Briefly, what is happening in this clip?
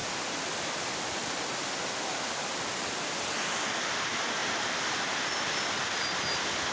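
Small mountain waterfall splashing down over rocks: a steady, dense rush of water.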